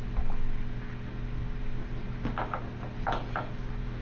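Dull thumps, then a quick run of small clicks and knocks about two and a half seconds in, as a plastic plug is forced into the end of a Van Dorn water sampler's rubber tubing, pressed down against a workbench. A steady low hum runs underneath.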